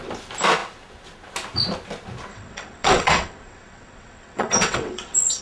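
Interior door with a round knob being handled: the knob rattling and the door opening and shutting, heard as a string of sharp clicks and knocks with a few brief squeaks. Two loud knocks about two and a half seconds in are the loudest, followed near the end by a cluster of smaller bumps.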